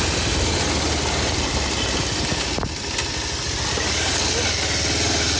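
Motorbike engine running while riding over a rough dirt track, with a steady low rumble and one sharp knock about two and a half seconds in.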